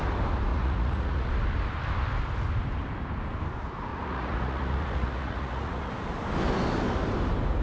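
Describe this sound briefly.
Wind rushing over a GoPro action camera's microphone in flight under a paraglider.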